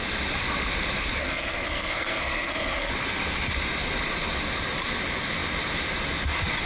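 Whitewater rapid rushing steadily, heard close from the water. Near the end, a few loud sharp knocks.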